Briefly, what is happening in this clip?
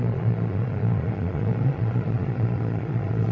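Steady low rumbling hum of running machinery, with a few faint short hisses over it.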